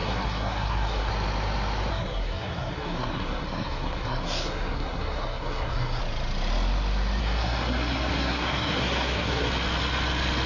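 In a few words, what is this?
truck engine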